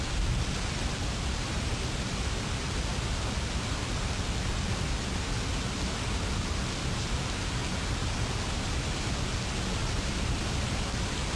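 Steady rain: an even, unbroken hiss with a low rumble underneath.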